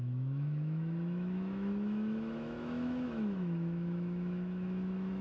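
1996 Jeep Cherokee engine, heard from inside the cabin, pulling hard under heavy throttle with the revs climbing, then dropping abruptly about three seconds in as it shifts up and holding steady at the higher road speed. It runs cleanly with no high-RPM stumble now that the clogged gas tank and fuel pickup have been cleaned.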